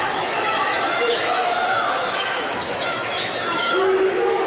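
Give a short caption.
Arena sound of a basketball game in progress: crowd voices throughout, with a basketball dribbling on the hardwood court.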